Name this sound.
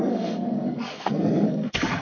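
animal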